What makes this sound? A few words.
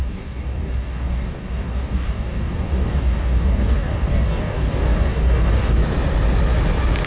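freight train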